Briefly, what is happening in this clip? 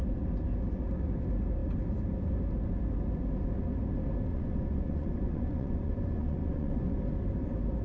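Steady cabin noise of an Airbus A320neo under way, heard inside the cabin from a window seat: the Pratt & Whitney PW1127G geared turbofans and rushing air make an even, loud rumble with a few steady tones over it, unchanging throughout.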